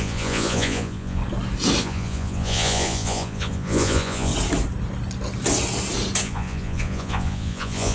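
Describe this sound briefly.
Several people eating noodles: slurping, chewing, and chopsticks clicking against bowls.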